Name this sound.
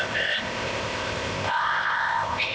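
car engine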